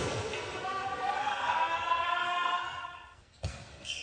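A sustained voice, with long held pitched tones, fades out over the first three seconds. About three and a half seconds in comes a single sharp thud of a ball being struck on a gym floor.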